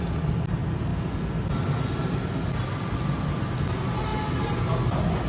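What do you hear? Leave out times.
Steady low hum and rumble of commercial kitchen equipment running.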